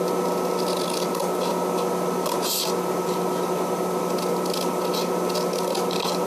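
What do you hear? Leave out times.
Scissors cutting a triangle out of a paper plate: faint, irregular snips and clicks with short pauses between cuts. A faint steady hum runs underneath.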